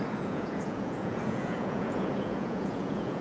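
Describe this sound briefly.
A steady, dense rumbling noise with a few faint, short high chirps above it.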